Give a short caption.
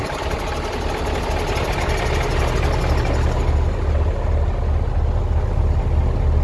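Mercedes-Benz 1628 truck's V8 diesel engine idling with a steady low, even beat.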